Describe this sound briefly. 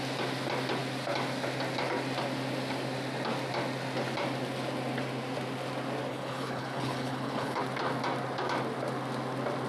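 Fried rice being stir-fried in a frying pan: a wooden spatula scrapes and knocks against the pan in irregular clusters of clicks.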